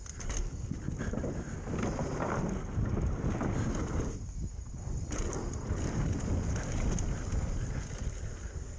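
Wind buffeting an action camera's microphone while mountain-bike tyres rumble over dirt, rock and wooden trail features, with scattered knocks and rattles from the bike. The noise drops away briefly about four and a half seconds in, then picks up again.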